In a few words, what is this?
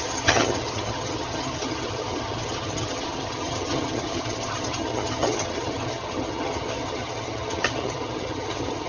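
chopping, frying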